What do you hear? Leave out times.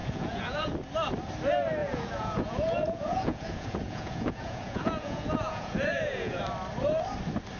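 Several men's voices calling out to one another over a steady low boat-engine rumble, with wind on the microphone.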